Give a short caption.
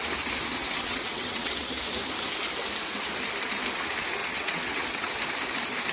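Small waterfall: thin streams of water falling down a rock face and splashing, a steady, even hiss of running water.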